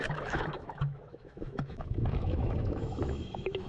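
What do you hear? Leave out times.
Muffled underwater sound through a GoPro.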